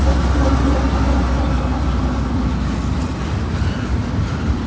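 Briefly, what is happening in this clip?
Freight train of autorack and double-stack intermodal cars rolling steadily past a grade crossing.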